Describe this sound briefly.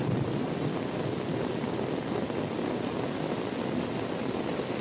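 Heavy rain pattering steadily on a car window.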